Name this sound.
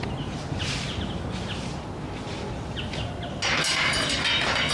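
macaw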